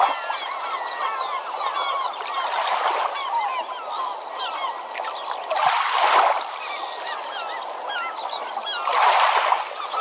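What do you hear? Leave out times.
Seaside sound: many birds calling at once in a dense stream of short chirps.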